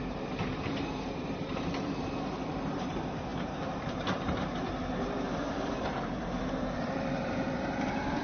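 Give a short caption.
JCB 3DX backhoe loader's diesel engine running steadily while its backhoe digs a trench, with a few sharp clanks from the working arm and bucket.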